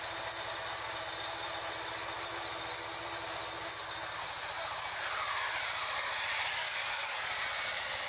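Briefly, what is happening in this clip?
Sawmill band saw running and cutting lengthwise through a mahogany log, a loud, steady whine-and-rasp of the blade in the wood.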